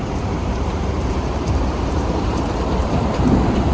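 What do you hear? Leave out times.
Steady city street ambience: a continuous hiss over a low rumble, with a few faint clicks.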